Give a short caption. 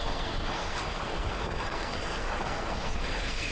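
Outdoor forest ambience: small birds chirping high up.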